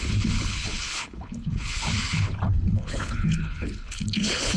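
A person slurping noodles: three hissing slurps, the first two back to back and the third near the end. A short high wavering tone comes between the second and third.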